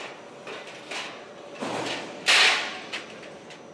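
Perforated sheet-metal cable trays being handled and stacked on a roller run-out table: a few light metal clanks and a scrape, then one loud ringing clank about two and a half seconds in.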